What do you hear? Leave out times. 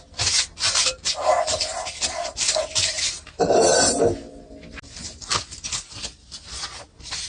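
Plastic cling film being pulled and stretched over a glass bowl.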